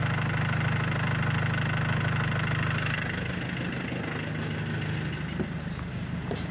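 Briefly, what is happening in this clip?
2015 Mercedes Sprinter's 2.1-litre four-cylinder turbo diesel idling steadily, heard under the open bonnet.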